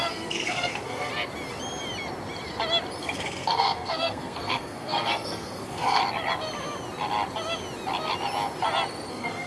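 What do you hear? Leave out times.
A flock of Andean flamingos calling, many short calls overlapping in a steady chatter.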